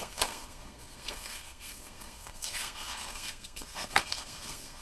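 Paper rustling and brushing as the pages of a handmade paper journal are turned and a piece of teal card is handled, with a few soft taps between the rustles.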